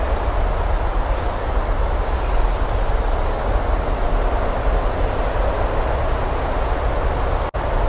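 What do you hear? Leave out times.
Steady outdoor ambience from the nest-cam microphone.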